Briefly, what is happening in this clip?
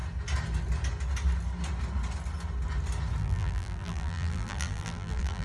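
Spalding Renegade portable basketball backstop's hydraulic lift system running with a steady low hum, with scattered metallic clicks and taps over it.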